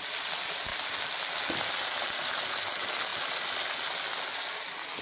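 Raw chicken pieces sizzling loudly in hot mustard oil and fried onions in a steel kadhai as they are added. The hiss is steady and grows louder just after the start.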